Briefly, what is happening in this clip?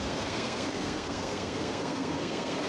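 Double-stack intermodal container freight train passing: a steady rumble of steel wheels on the rails with a clickety-clack from the well cars' wheels.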